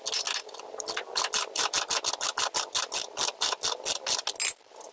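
Ratchet wrench clicking quickly and evenly, about seven clicks a second, while a 22 mm socket works the motorcycle's rear axle nut loose; the clicking stops shortly before the end.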